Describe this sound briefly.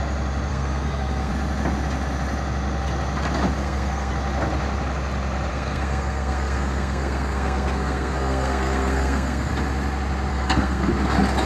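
Crawler excavator's diesel engine running steadily as the machine crawls down a lowboy trailer's ramps.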